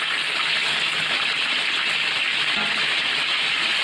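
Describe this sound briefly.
Jengkol stir-fry simmering in a wok of thin sauce, a steady bubbling sizzle.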